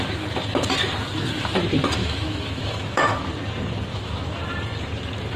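A metal spatula stirring and scraping thick paneer masala in a steel kadai, over a steady low sizzle of the gravy frying. There are a few clinks against the pan, the sharpest about two and a half seconds in.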